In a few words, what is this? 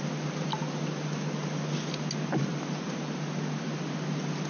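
clicks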